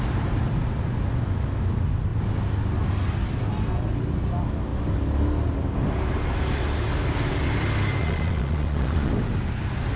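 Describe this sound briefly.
Steady low engine rumble with road and wind noise while riding through city traffic in a motorbike-drawn tuk-tuk.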